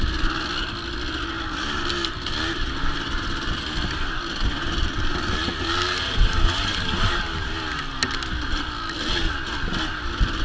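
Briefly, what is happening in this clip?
Kawasaki KDX200 two-stroke dirt bike engine running under load on a trail ride, its revs rising and falling continuously.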